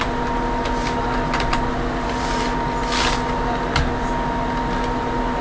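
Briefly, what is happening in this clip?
Computer keyboard typing: irregular keystrokes, some in quick runs, over a steady electrical hum.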